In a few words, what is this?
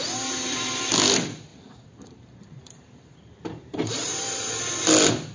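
electric screwdriver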